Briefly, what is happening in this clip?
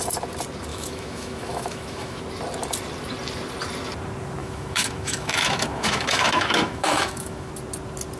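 Coins clicking and rattling into a drink vending machine's coin slot in several separate bursts.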